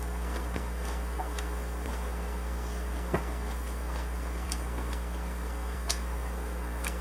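Chopsticks clicking lightly and irregularly against the dishes as food is picked up, over a steady low hum.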